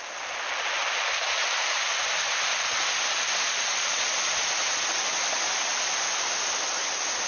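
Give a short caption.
Waves washing up a pebble beach, the surf rushing over the stones and drawing back through them.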